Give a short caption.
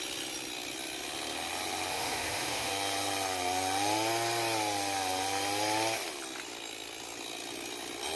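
Two-stroke chainsaw running and cutting wood, its engine pitch wavering up and down as the revs rise and sag under load, in several spells.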